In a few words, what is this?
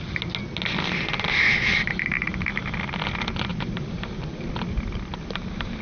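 scratching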